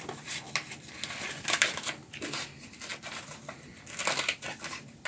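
Plastic toy packaging crinkling and rustling in short, irregular crackles as a doll's garment bag is handled and opened.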